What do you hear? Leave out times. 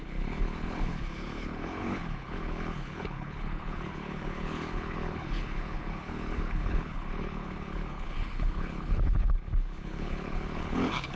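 Dirt bike engine running and revving up and down while riding.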